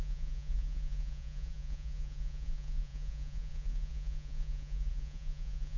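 Loud, steady low electrical hum, a mains hum in the microphone and sound-system chain, with no speech over it.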